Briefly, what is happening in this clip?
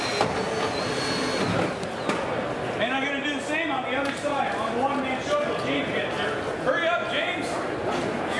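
A battery-powered hydraulic rescue tool's motor runs in long stretches, a steady high whine with a lower hum underneath, broken by knocks and clicks as the tool works on the car's hood. A crowd murmurs in the background.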